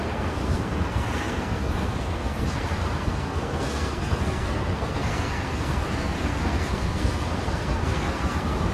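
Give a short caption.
Freight train of tank cars rolling past: a steady rumble of steel wheels on the rails, with occasional sharp clicks and clacks as the wheel trucks pass.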